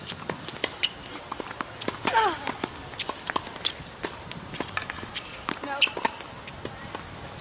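Tennis rally on an outdoor hard court: a run of sharp knocks from racket strikes and ball bounces, with footsteps on the court.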